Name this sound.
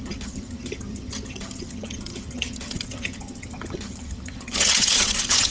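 paper wrapper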